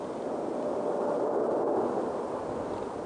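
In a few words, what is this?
jet aircraft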